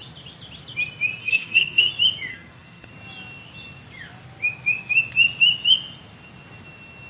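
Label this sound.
cuckoo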